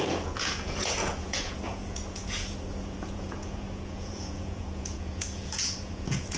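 Scattered sharp clicks and snaps of crimping pliers working on wire ends and crimp terminals while a jumper wire is made to bypass a blown thermal fuse. The loudest snap comes just after the start, with a steady low hum underneath.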